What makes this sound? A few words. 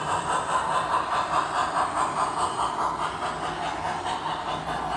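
model train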